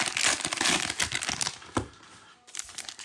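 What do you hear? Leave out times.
Plastic cello pack wrapper of football trading cards being torn open and crinkled by hand.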